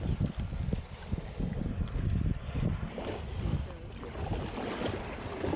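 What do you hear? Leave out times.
Wind buffeting a sea kayak's camera microphone, an uneven low rumble, with water lapping against the kayak.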